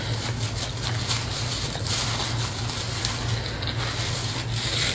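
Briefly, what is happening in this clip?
Close-miked chewing of a catfish sandwich: soft wet mouth sounds and small crackly clicks, with a paper napkin rustling, over a steady low hum.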